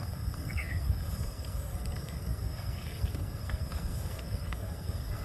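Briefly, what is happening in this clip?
A metal ladle lifting tamarind pods from water in an aluminium pot, with a few light clinks of metal against the pot and the bowl, over a steady low rumble.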